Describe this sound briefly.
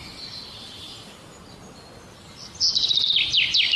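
A songbird singing.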